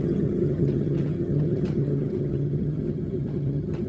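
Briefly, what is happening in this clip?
Homemade venturi propane burner in a brick gas forge running with a steady low rumble that gradually gets quieter as the gas is turned down.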